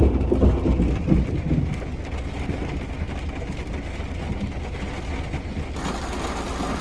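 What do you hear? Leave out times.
Heavy rain drumming steadily on a car's roof and windows, heard from inside the car.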